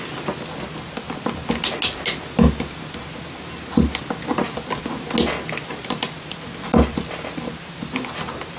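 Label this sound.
craft knife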